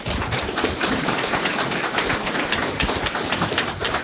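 Audience applauding: a dense stream of hand claps that starts suddenly and goes on steadily.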